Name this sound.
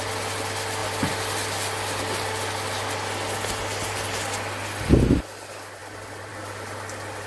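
simmering sauce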